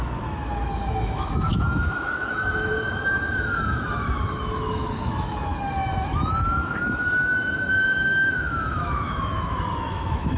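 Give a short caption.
Emergency-vehicle siren wailing: each cycle rises quickly, holds briefly.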